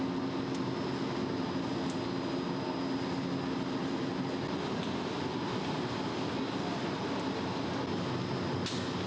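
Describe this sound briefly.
Two-roll rubber mill running steadily and loudly, a constant mechanical drone as silicone compound is worked between its steel rolls.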